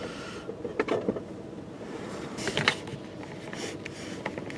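Karcher Opti Wash 8000 automatic car wash running in the bay ahead: an even hiss of spray, with a few short sharp clicks over it.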